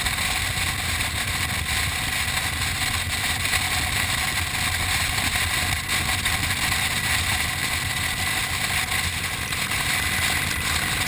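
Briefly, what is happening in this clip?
Touring motorcycle's engine running steadily at cruising speed, with constant wind rush over the microphone.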